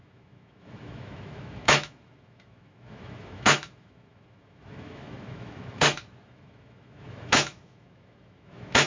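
Gas blowback airsoft pistol running on MAPP gas, fired five single shots at uneven gaps of one and a half to two and a half seconds. Each shot is a sharp crack as the gas is released and the slide cycles.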